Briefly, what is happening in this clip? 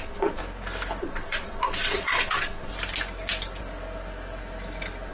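Small knocks and clicks of a screwdriver, circuit board and aluminium case being handled during reassembly.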